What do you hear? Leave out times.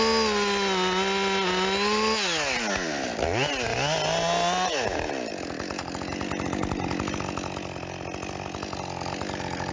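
Two-stroke gas chainsaw cutting into the trunk of a standing tree.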